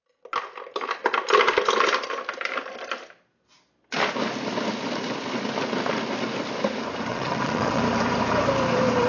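Frozen berries clattering into a blender jar for a couple of seconds. After a short pause the blender motor starts at about four seconds in and runs steadily, pureeing the frozen berries.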